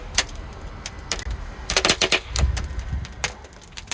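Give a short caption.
Irregular sharp clicks and knocks, as of objects being handled, set down or struck.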